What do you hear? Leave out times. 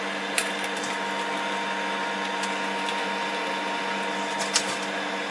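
Scattered small clicks and taps as the aluminium bottom cover of a MacBook Pro is refitted and screwed down by hand, over a steady low electrical hum.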